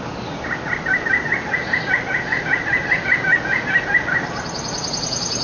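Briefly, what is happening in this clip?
Songbirds singing.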